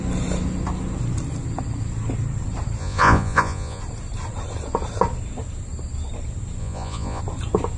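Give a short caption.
A person chewing and eating raw beef close to the microphone: wet mouth sounds with several sharp, separate clicks and smacks.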